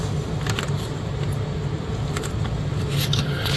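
Steady low room hum, with a few faint light clicks and taps as a small miniature model is handled and set down.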